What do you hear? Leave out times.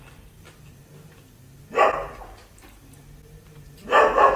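A dog barking.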